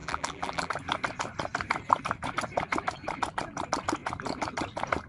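A dog eating, its mouth making quick, even wet clicks, about eight a second.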